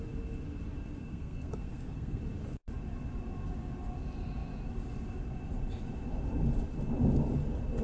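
Steady low rumble of a passenger train running at speed, heard from inside the carriage, with a faint steady whine above it. The sound briefly cuts out about two and a half seconds in, and the rumble grows louder near the end.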